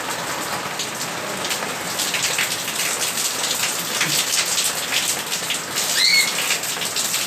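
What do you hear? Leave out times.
Steady rain, with water streaming and dripping off a roof edge in many small splashes.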